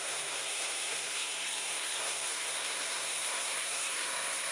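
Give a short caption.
Two-stroke chainsaw carving a wooden sculpture.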